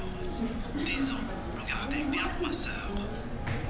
Centre Pompidou, Paris. Paris-Delhi-Bombay...
A soundwalk around the Paris-Delhi-Bombay... exhibition. Part 1